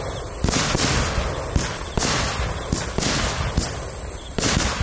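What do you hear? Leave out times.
Zapał IC25-64-2 25 mm compound fireworks cake firing shot after shot.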